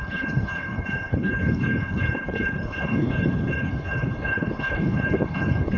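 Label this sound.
train horn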